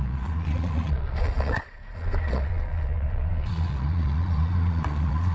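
A baseball bat hits a pitched ball with one sharp crack about two seconds in, over a steady low rumble of traffic, with a couple of fainter clicks later.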